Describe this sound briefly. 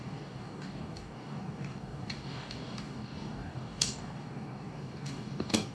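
Small plastic clicks and creaks as the clip-fastened plastic case of a wall-clock movement is prised open by hand.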